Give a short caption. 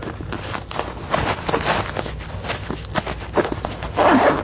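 Trading cards in plastic sleeves being handled close to the microphone: irregular clicks and rustling.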